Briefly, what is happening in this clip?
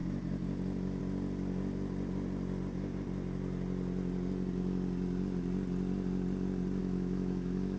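Kawasaki Z800's inline-four engine idling through a loud aftermarket carbon-fibre slip-on exhaust.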